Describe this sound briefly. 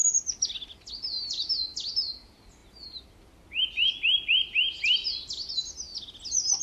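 Birds chirping throughout.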